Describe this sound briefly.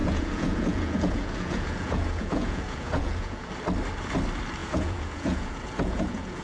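Concrete pump truck running and pushing concrete through the boom's rubber end hose into the wall forms.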